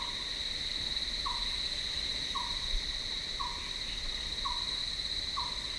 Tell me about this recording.
Next to the woods, Birds sound, The sound of cicadas